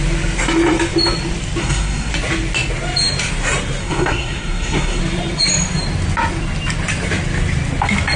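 A perforated metal slotted spoon clinking and scraping against a steel karahi and a ceramic plate as fried samosas are lifted out of the oil and slid off, in scattered light clicks and knocks. A few short high squeaks and a steady low hum run underneath.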